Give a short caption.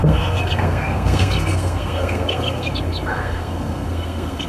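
Three-week-old chicks peeping in short, high notes, scattered throughout, while a broody hen clucks low as she shelters them.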